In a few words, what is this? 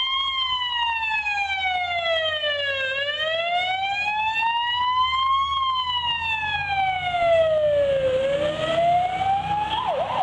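siren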